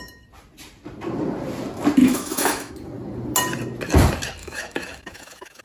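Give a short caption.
Metal wire whisk mixing flour into batter in a glass bowl, scraping and clinking against the glass.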